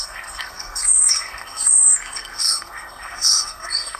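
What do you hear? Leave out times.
European starlings calling.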